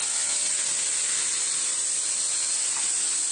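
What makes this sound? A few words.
pressure washer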